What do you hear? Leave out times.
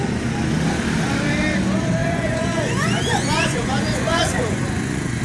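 Several motorcycle engines running at low revs as the riders creep forward in a slow race, with a crowd's voices and shouts over them.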